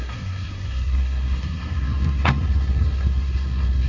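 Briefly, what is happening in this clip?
Gasoline squeezed from a plastic bottle trickling and spattering over a motorcycle brake caliper into a tray, over a steady low rumble.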